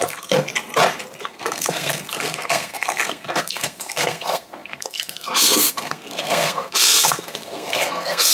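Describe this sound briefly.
Close-miked eating of instant noodles: rapid wet chewing and mouth clicks.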